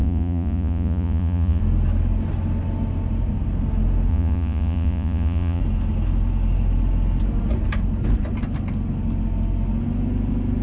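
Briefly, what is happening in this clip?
Doosan DX55 excavator's diesel engine running steadily, heard from inside the cab, with a whine that rises and falls and swells as the arm and bucket swing loads of soil into a dump truck and dig.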